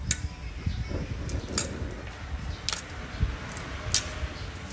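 Cleaver shaving the tough rind off a pumpkin wedge, the blade cutting through the skin in several short, sharp, irregular strokes.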